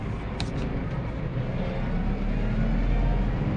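Tractor engine running, heard from inside the cab as a steady low rumble that grows louder about halfway through.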